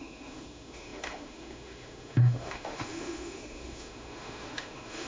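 Handling the rear body section of a 1:8 scale Aston Martin DB5 model, black plastic parts on a metal body shell, as it is turned around: one sharp knock a little over two seconds in, a few light clicks, and stretches of rubbing and scraping.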